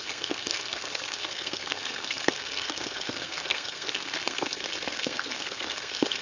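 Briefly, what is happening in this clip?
Small shallow stream babbling steadily, a dense patter of tiny splashes and trickles over an even rush of water.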